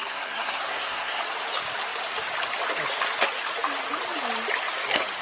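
Shallow stream trickling over rocks: a faint, steady rush of running water with small splashes and ticks.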